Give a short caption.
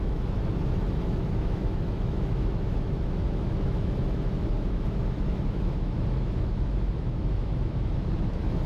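Steady wind and road noise inside the cabin of a Seat Leon Cupra with a 2.0 TSI turbo four (ABT-tuned to 350 hp) travelling at about 235–255 km/h, with a faint engine drone underneath.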